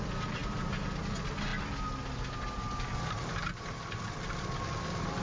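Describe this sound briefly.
New Holland tractor's diesel engine running under load, heard from inside the cab while it pulls a disc harrow through the field, with a drivetrain whine that wavers slightly in pitch.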